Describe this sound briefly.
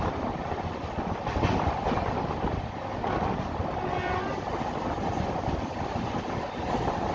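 Passenger train running steadily on the rails, a continuous rumble with the clickety-clack of wheels over rail joints.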